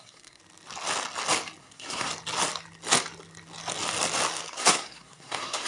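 A clear plastic bag crinkles and crackles in repeated bursts, with sharp cracks, as hands squeeze and turn the foam ice-cream-cone squishy inside it.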